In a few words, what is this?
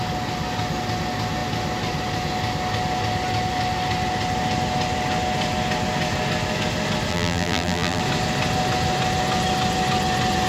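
diesel locomotive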